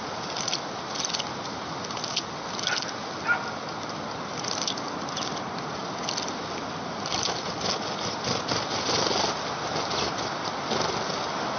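Great tit bathing in a shallow bird bath: scattered short splashes and flicks of water, with a longer burst of splashing about nine seconds in, over a steady background hiss.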